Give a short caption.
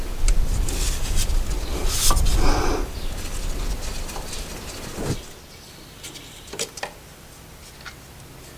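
Screwdriver clicking and scraping as the flathead screws of a magneto cover are backed out, over a low rumble of handling noise.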